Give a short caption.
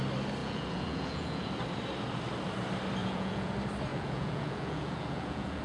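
Steady road traffic noise, with the low hum of passing vehicle engines swelling and fading a few times.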